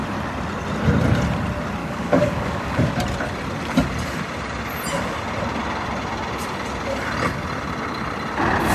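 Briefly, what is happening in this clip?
Scania R560's V8 diesel engine running as the tipper truck and its dump trailer drive at low speed.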